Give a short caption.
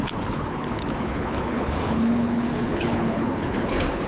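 Road traffic running past, a steady rumble of passing vehicles.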